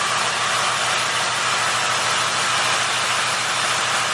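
A 6.0-litre Power Stroke V8 diesel in a 2006 Ford F-250 idling steadily through a 4-inch straight-pipe exhaust.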